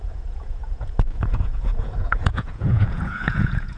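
Water heard through a camera held underwater: a steady, muffled low rumble with several sharp clicks. Near the end the camera comes up, with water splashing as it breaks the surface.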